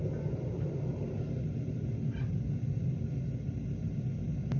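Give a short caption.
Gas burner of a home-made foundry furnace firing at full blast, a steady low roar, while a crucible of copper melts inside. A few faint ticks are heard over it.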